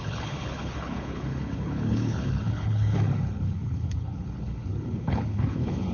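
Steady low rumble that swells about one and a half to three and a half seconds in, with a few faint clicks.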